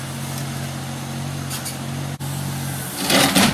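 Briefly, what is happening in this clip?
Mini excavator's diesel engine running steadily, growing louder in stretches as the arm and bucket work.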